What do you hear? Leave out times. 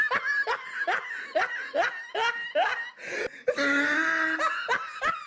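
Hearty human laughter.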